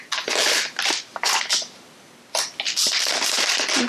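Packaging crinkling in short bursts as it is handled and unwrapped, pausing briefly about two seconds in, then crinkling more continuously.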